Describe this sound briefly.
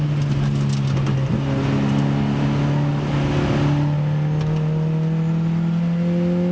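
Opel Speedster's 2.2-litre four-cylinder engine running hard under acceleration, heard from inside the cabin.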